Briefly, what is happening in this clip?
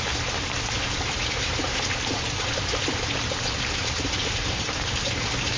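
Steady rain: an even hiss with scattered single-drop ticks over a low rumble.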